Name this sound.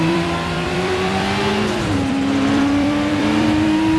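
car engine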